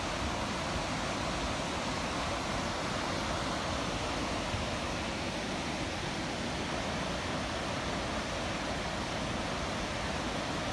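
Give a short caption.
The whitewater of Rearguard Falls on the upper Fraser River rushing steadily.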